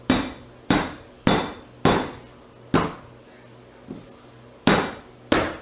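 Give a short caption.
Silicone loaf mold full of freshly poured cold-process soap batter being knocked down on a countertop again and again, settling and levelling the batter.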